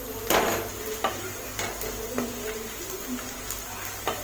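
Wooden spatula stirring onions and spice powders in a metal kadai, scraping and knocking against the pan about five times at an uneven pace, over a faint sizzle of frying onions.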